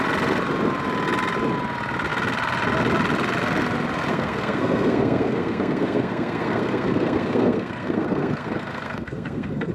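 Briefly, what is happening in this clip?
Single-cylinder diesel engine of a Kubota RT140 walking tractor running hard under load as its wheels spin in the mud, trying to pull a sack-laden rice trailer free. The engine runs steadily.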